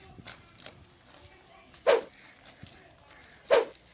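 A dog barking twice, two short loud barks about a second and a half apart, over a faint outdoor background.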